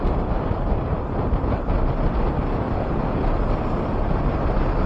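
Steady wind rush buffeting the microphone of a Yamaha sport motorcycle riding at about 49 on the speedometer, with the bike's engine and road noise blended in underneath.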